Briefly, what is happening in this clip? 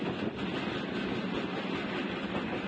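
Passenger train running at speed, heard from an open carriage door: a steady rumble and rush of wheels on the rails.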